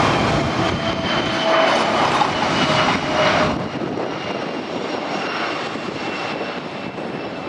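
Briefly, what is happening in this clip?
Bombardier Challenger 650 business jet's twin GE CF34 turbofans at takeoff thrust.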